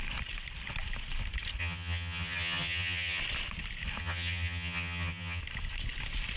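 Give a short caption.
Skis sliding and carving down groomed snow: a steady scraping hiss that swells and fades with each turn, over a low rumble of wind buffeting the microphone.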